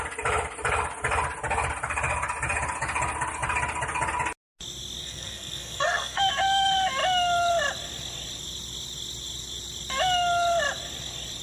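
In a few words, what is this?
engine, rooster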